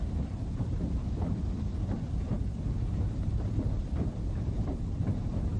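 East Broad Top #15, a narrow-gauge steam locomotive, and its train running, heard from just behind the tender. There is a steady low rumble with irregular knocks from the running gear and track.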